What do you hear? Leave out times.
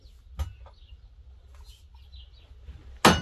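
Gear being handled on the van's metal shelving.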